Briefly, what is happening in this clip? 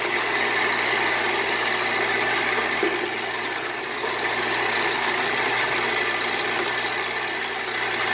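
Vibratory bowl feeder running with a load of metal spikes: a steady low hum from the vibrating drive under a dense, continuous metallic rattle as the spikes chatter against the bowl and its tracks.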